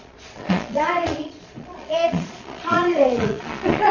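A young child's voice, high-pitched vocalising or calling out in short bursts in a small room.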